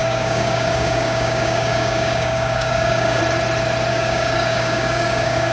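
Small metal lathe running steadily while a drill bit in the tailstock chuck is fed slowly into the end of a spinning shaft, with a steady whine and low hum from the lathe's motor and drive.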